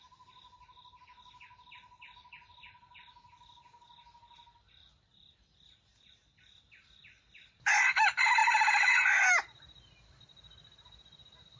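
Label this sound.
rooster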